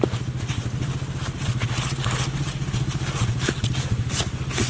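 Gloved hand scraping and brushing loose, dry soil, with small crackling clicks, over a steady low motor-like hum.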